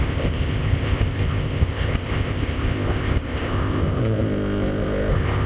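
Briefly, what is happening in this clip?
Nissan 240SX's four-cylinder engine running under road and wind noise, heard from a camera mounted on the outside of the car while it drives at a steady speed.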